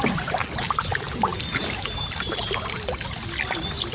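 A dense crowd of catfish churning and splashing at the water's surface: a steady wash of sloshing water broken by many small, irregular slaps and clicks.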